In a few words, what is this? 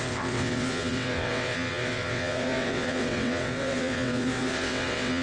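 machine hum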